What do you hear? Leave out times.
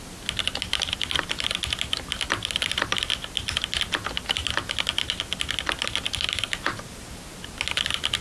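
Steady fast typing on a Lin Triple A mechanical keyboard with lubed Cherry MX Black linear switches, an aluminium plate with Poron foam and GMK Shoko keycaps.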